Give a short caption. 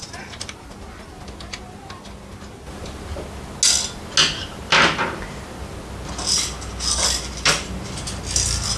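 Small hard clicks and taps of a screwdriver and tiny screws being handled around a plastic remote-control case.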